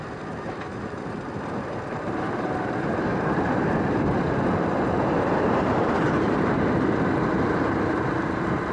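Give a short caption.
Motorcycle under way, its engine running under wind and road noise.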